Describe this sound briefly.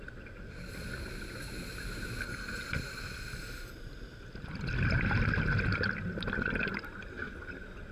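Scuba diver breathing through a regulator underwater: slow hissing inhalations alternate with rumbling bursts of exhaled bubbles, several breaths in all.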